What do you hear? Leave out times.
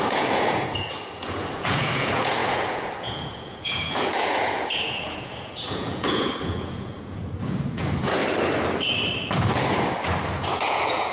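Squash rally.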